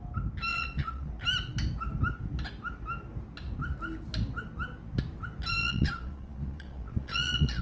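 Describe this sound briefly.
Cockatiel singing: quick runs of short, repeated chirping whistles with sharper, louder squawk notes mixed in, in three long phrases broken by brief pauses.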